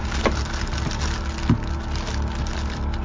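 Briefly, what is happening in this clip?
Steady hum of a running generator engine, with scattered light ticks and crackles from a frying pan heating up on a Trangia spirit stove.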